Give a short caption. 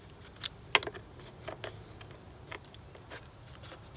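Flat-head screwdriver prying and levering at the plastic air filter box and intake duct of a BMW engine bay: scattered clicks, scrapes and plastic knocks.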